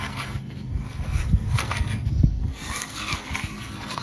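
Small RC scale pickup truck's electric motor and drivetrain running as it crawls over grass and dirt, a steady low hum with scattered clicks and rustles.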